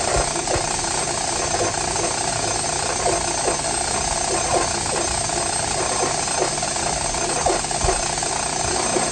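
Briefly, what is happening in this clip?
High-voltage and radio-frequency lab apparatus powering up and running: a steady electrical buzz and hiss with several high, steady whines and scattered crackles, starting abruptly.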